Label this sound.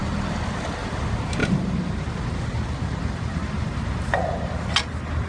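crane hook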